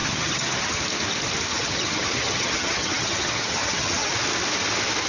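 Heavy rain falling steadily on a wet concrete yard: an even hiss with a few light ticks.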